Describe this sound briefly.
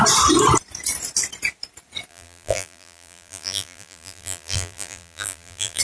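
Domestic pigs rooting and chewing in wet mud: scattered small wet clicks and smacks.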